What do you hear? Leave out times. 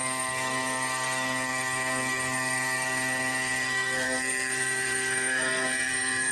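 CNC glass milling machine's spindle running while its tool grinds along the edge of an oval cutout in a glass sheet under coolant spray: a steady, many-toned electric hum and whine.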